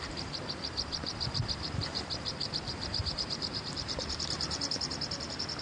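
An insect chirping: a faint, fast, even trill of high chirps, about nine a second.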